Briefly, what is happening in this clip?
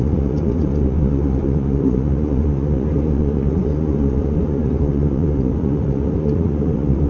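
Steady low drone of a passenger airliner in flight, engine and airflow noise heard inside the cabin.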